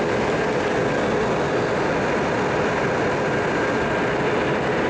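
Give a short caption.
Steady engine and airflow noise inside the cabin of an Airbus A320-200 airliner in flight, with a faint even hum.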